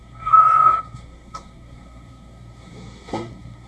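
A small whistle blown once: a single breathy note about half a second long, held at one steady pitch.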